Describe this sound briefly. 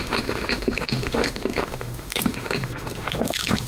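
Close-miked chewing of a large mouthful of chocolate Oreo cream cake: a steady run of small wet mouth clicks and soft crunches, irregular and close together.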